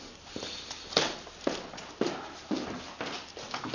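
Footsteps on a hard floor, a person walking at an even pace of about two steps a second, starting about a second in.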